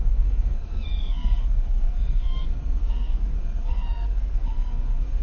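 A run of about six short, high mewing whines from crab-eating foxes, the first sliding downward and the rest short with a slight upturn, coming every half second to a second. The owner suspects they are the cries of pups. A steady low rumble of background noise lies under them.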